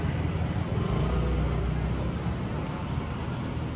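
City street traffic: a motor vehicle's engine running close by, a steady low rumble over general street noise.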